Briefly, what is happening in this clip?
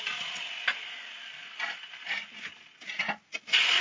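Light scattered taps and clicks of tiling work.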